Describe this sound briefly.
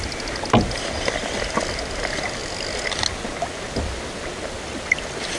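Choppy water lapping against a kayak's hull and outrigger pontoons, with a handful of sharp knocks.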